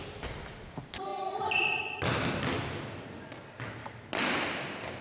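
Volleyball being struck in hitting drills: a sharp smack about two seconds in and a louder one past four seconds, each echoing through the gym. A short squeak of sneakers on the hardwood floor comes about a second in.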